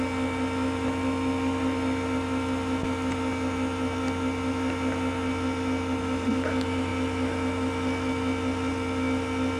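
Steady electrical hum with a few steady whining tones from a desktop PC power supply and the oscilloscope's built-in computer running as it boots, with a couple of faint clicks.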